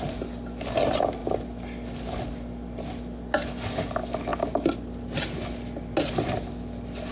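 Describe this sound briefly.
Kitchen clatter from handling food in a speckled enamel roasting pan: irregular knocks, clicks and scrapes of vegetables and hands against the pan, over a steady low hum.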